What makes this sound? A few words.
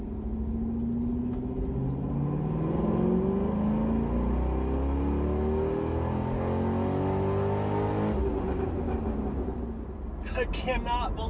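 car engine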